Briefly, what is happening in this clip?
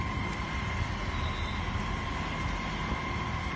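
Fire engine's engine and pump running.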